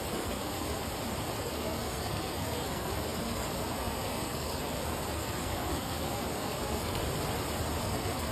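Heavy rain falling on a brick patio and garden plants: a dense, steady hiss of rain.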